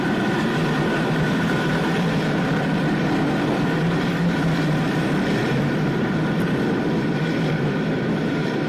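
Small-block V8 engines of dirt-track modified race cars racing past in a pack, a loud continuous drone of several engines overlapping.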